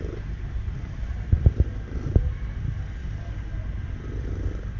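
Orange-and-white cat purring steadily as it is stroked, a low rumble. A few soft knocks come about a second and a half to two and a half seconds in.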